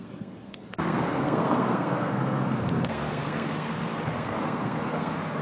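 Steady road traffic noise from cars on a city street, which comes in abruptly about a second in after a quieter stretch with a couple of sharp clicks.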